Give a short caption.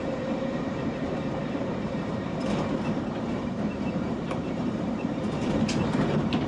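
Manx Electric Railway electric tramcar running along the line, heard from inside its wooden cab.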